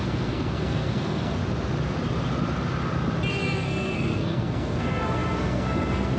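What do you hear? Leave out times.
Motor scooter engine running while riding in dense street traffic.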